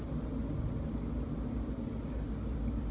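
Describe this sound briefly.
A car's engine and road noise while driving.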